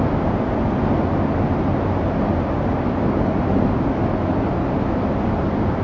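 Steady rushing noise with a deep rumble, even in level, with no knocks, tones or voices in it.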